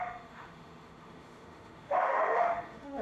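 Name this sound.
dog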